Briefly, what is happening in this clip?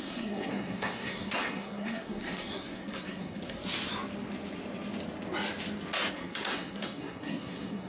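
Rusty old pickup truck being pushed by hand and rolling slowly: its loose sheet metal and bumper give several sharp metallic clanks and rattles.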